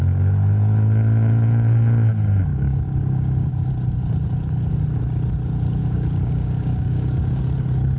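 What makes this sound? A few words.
motorcycle engine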